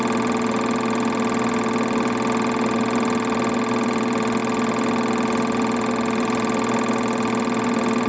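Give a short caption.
A film projector running with a steady, unchanging mechanical hum.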